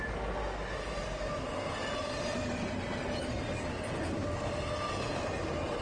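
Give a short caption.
Diesel freight locomotive air horn blowing for a grade crossing.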